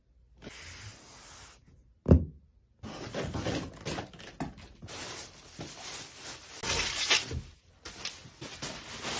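A cardboard box being opened and unpacked: a single sharp thud about one and a half seconds in, then scissors cutting through the packing tape and the rustling and scraping of cardboard and plastic wrap as the parts are lifted out.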